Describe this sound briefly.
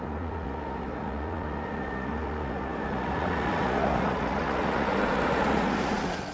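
An oncoming car approaching head-on.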